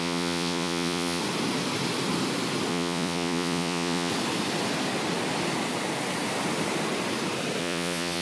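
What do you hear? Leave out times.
Heavy surf breaking and white water surging over and around an ocean rock pool, heard as a steady, even rush of water.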